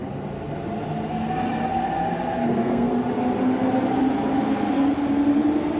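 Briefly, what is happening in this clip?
Yellow-striped JR Chūō-Sōbu Line local electric commuter train departing, wheels running on the rails.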